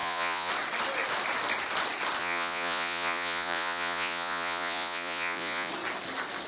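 A small crowd applauding, many hands clapping steadily, easing off slightly toward the end.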